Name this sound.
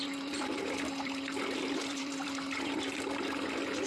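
water tap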